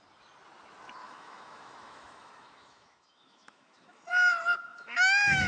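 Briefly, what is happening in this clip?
Indian peafowl calling.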